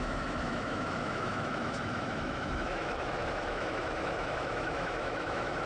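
Toyota Tacoma pickup engine idling, a faint steady hum.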